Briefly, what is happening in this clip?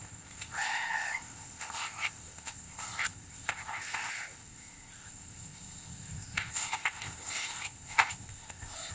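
Newborn kittens mewing in short, high, wavering cries.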